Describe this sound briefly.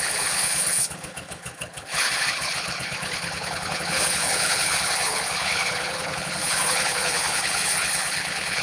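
An old diesel engine drives a large circular saw blade, running steadily while it rips a teak log lengthwise.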